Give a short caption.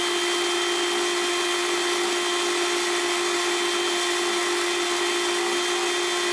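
Electric blender motor running steadily at one unchanging pitch, churning whipping cream that is thickening toward butter.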